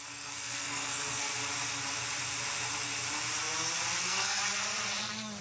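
Large camera-carrying multirotor drone's electric motors and propellers spinning on its landing stand with a steady whir, some of its tones rising in pitch about four seconds in.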